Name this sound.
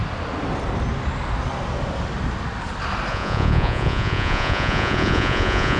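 bus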